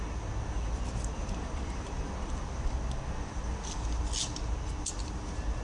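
Hands working in dry leaf litter and soil while planting a tree: a few short crisp rustles and ticks about two-thirds of the way through, over a steady low outdoor rumble.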